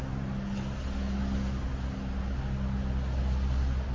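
Steady low engine drone, several low hum tones held throughout, with an even rushing noise over it.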